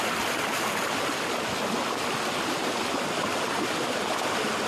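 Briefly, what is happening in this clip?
Floodwater flowing fast across a flooded paved path and spilling through a gateway, a steady rush of water noise.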